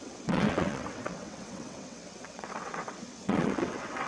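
Two aerial firework shells bursting, about three seconds apart, each a sharp bang followed by a short rumbling echo.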